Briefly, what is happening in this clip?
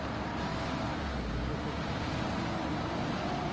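Mitsubishi L200 Triton pickup's engine revving hard under load, its pitch wavering up and down, as the truck strains to tow a bus stuck in deep mud. Its tyres spin and churn through the mud.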